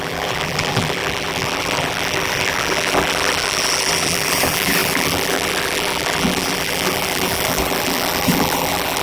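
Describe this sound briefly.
Märklin BR 74 HO-scale model steam locomotive running laps of an oval of track: a steady whir and rattle of its electric motor and wheels on the rails, swelling and fading as it goes round.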